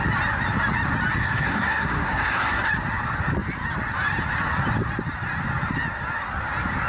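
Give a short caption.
A huge flock of snow geese calling all at once, a dense, unbroken din of honking, as the birds lift off the water, with a low rumble underneath.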